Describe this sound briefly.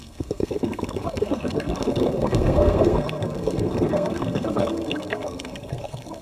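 Scuba diver's exhaled bubbles heard underwater.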